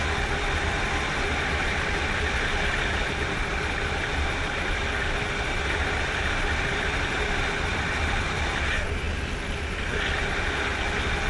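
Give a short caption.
Wind rushing over an action camera's microphone in paraglider flight.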